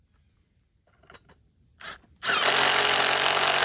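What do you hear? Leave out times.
Cordless impact driver driving lag bolts into a wooden post.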